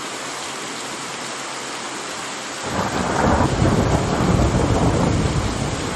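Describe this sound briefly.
Steady rain.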